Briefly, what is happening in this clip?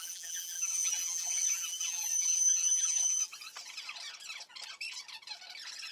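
Crackling handling noise.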